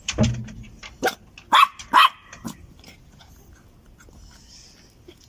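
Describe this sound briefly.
Tonya Fino spitz dogs at play.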